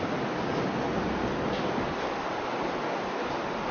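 Steady hiss of recording background noise, with no speech.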